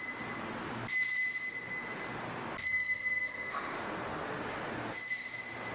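Altar bell rung at the elevation of the host, marking the consecration: a bright ringing tone that fades, struck three times, about a second, three seconds and five seconds in, with the ring of an earlier strike still sounding at the start.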